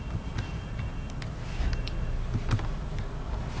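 Steady low background hum from the recording microphone, with a few faint, scattered clicks of a computer mouse as a clip is dragged along the editing timeline.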